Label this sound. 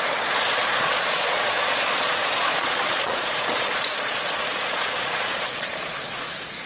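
sizzling liquid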